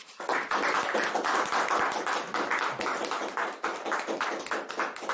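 Audience applauding, made up of many individual hand claps. It starts about half a second in, after a short pause, and thins out toward the end.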